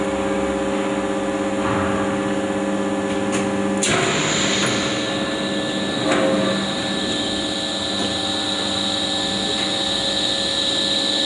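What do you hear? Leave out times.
Extrusion blow molding machine running while the HDPE parison is extruded: a steady hum with several tones from its motors and hydraulics.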